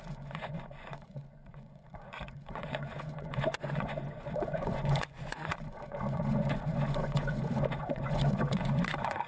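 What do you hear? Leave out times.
Off-road motorcycle engine running on a rough dirt trail, swelling and easing with the throttle, with scattered knocks from the bumpy ground.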